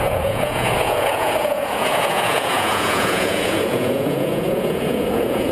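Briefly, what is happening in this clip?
Jet engine noise from four Blue Angels F/A-18 Hornets in diamond formation climbing out overhead after takeoff.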